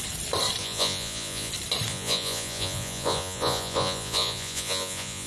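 Metal spatula scraping and clacking against a wok, about twice a second and unevenly, over a steady sizzle of sliced shallots, garlic and dried anchovies frying in hot oil. They are being stir-fried until lightly golden.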